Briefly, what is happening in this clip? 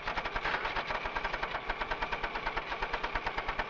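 Computer line printer printing out a world-model run on fan-fold tractor-feed paper: a rapid, even mechanical clatter of print strokes that keeps going without a break.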